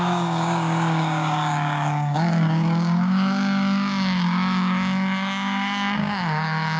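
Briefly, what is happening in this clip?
Rally car engines revving hard, their pitch climbing and dropping again and again through gear changes and corners.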